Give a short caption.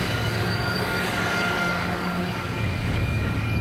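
KiwiRail DX-class diesel-electric locomotives passing close by, their engines running low with a steady high whine over them.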